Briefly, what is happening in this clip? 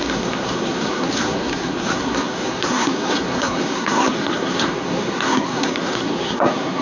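A silicone spatula stirring a thick, wet egg-yolk, sugar and flour custard base in a stainless steel bowl: soft squishing and scraping, with a few sharp clicks.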